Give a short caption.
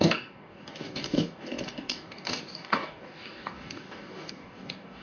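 Metal hand tools clinking and clattering, an irregular scatter of knocks and rattles as one pair of pliers is put down and another picked up.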